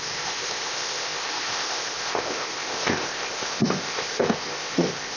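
Footsteps on a hard floor: a man walking at an even pace, the steps starting about one and a half seconds in at a little under two a second, over a faint steady hiss.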